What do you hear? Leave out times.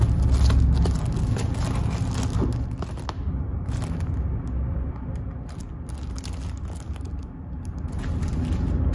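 Cardboard box flaps opened and folded back by hand, the cardboard rubbing and scraping, with a few sharp clicks.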